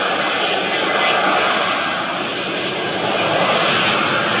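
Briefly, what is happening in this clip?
Boeing 737 airliner rolling along the runway, its jet engines making a loud, steady rush with a faint whine.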